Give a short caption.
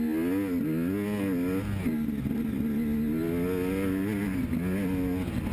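KTM two-stroke dirt bike engine being ridden hard, heard on board, its pitch rising and falling again and again with the throttle and gear changes.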